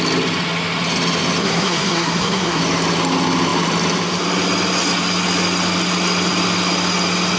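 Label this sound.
lathe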